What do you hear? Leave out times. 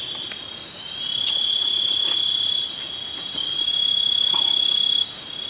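Night chorus of tropical forest insects.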